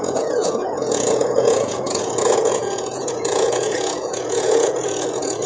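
Silhouette Cameo cutting machine running a print-and-cut job. Its motors whir as they drive the cutting mat back and forth under the rollers and move the tool carriage. The whir rises and falls in loudness as it goes.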